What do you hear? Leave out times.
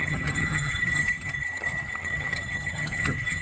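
Mountain bike rolling over a rocky dirt trail: tyre rumble with irregular knocks and rattles as the bike bounces over rocks and ruts. A steady high ringing, like a small bell, runs over it throughout.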